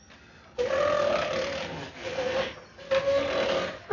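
A person's voice making a long, rough, wordless sound on one steady pitch starting about a second in, then a second shorter one near the end.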